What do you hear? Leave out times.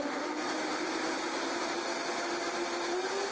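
High-performance blender motor running at full speed, pureeing hemp seeds, pine nuts and water into a smooth, thin sauce.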